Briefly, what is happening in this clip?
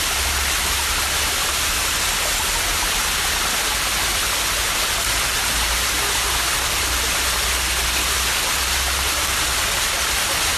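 Steady, even rushing noise of wet forest-floor ambience, with an uneven low rumble underneath.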